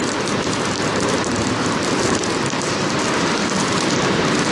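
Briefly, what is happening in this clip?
Bulk carrier passing close by: a steady rushing of its bow wave and a low engine rumble, growing slowly louder as the ship comes abreast, over a crackling hiss of rain.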